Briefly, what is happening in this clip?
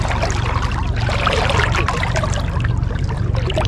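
Shallow seawater sloshing and splashing close by in irregular surges.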